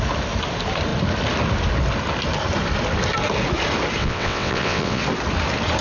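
Wind buffeting the microphone in a low, uneven rumble, with scattered light ticks and one sharper click about three and a half seconds in.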